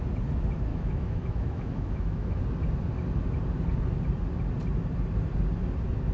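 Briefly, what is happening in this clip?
Steady road and engine noise inside a Hyundai's cabin while cruising on a highway: a constant low rumble of tyres and engine with no distinct events.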